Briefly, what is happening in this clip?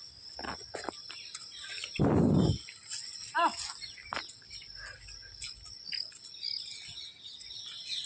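Insects chirping steadily in a high, even chorus, with scattered bird chirps and small clicks.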